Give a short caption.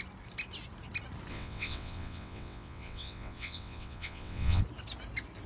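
A group of small aviary finches chirping.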